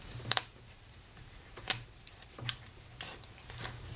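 Fountain pens being handled on a paper-covered desk: a few light clicks and taps of pen barrels, the sharpest about half a second in and just before two seconds.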